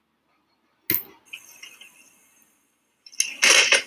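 A sharp click about a second in, then a quick cluster of plastic clicks and rattles near the end, as a Nerf toy blaster is handled and set down.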